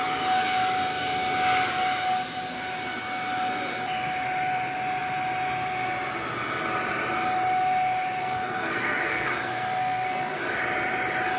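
Electrolux STK13 Power Speed 1000 W corded stick vacuum running steadily with a whine, vacuuming up biscuit crumbs and hair from a tile floor. The sound cuts off abruptly just before the end.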